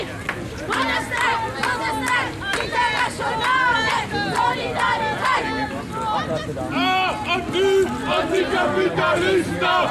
15O - Occupy Den Haag, Malieveld
15 October 2011, 13:00